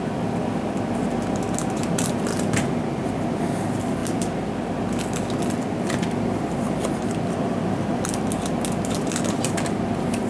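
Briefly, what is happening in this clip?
Scissors snipping open foil trading-card packs, with scattered faint snips and crinkles of the wrappers over a low room hum.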